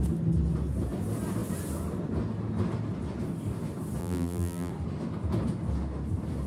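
Fairground witch-train ride cars rumbling and clattering along their rails, with two bursts of hiss about one and a half and four seconds in.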